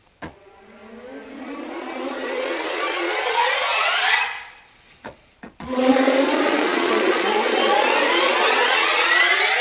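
Orchestral string section riser, bowed (arco), from a sampled library patch: a rising glide that swells from quiet over about four seconds and cuts off. A few mouse clicks follow, then the riser plays again from about five and a half seconds in, louder from the start.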